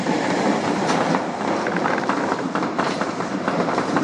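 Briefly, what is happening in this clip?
Subway train running along the line, with a steady rumble of wheels on rail and a quick clatter over the track, plus a few sharp clicks now and then.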